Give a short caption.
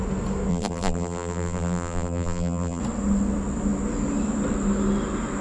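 Outdoor ambience: insects droning steadily at a high pitch over a low rumble and hum.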